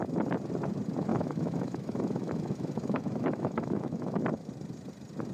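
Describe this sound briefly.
Very strong wind buffeting a phone's microphone in gusts.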